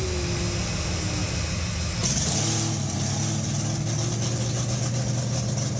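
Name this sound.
dragster engine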